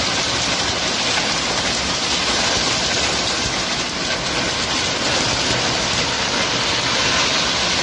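Heavy rain driven by strong wind, a loud, steady, dense hiss of the downpour.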